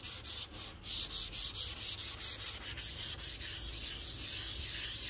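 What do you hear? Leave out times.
Hand sanding of a speaker cabinet panel in quick, evenly spaced back-and-forth strokes.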